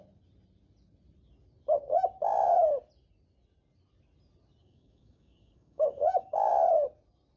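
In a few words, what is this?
dove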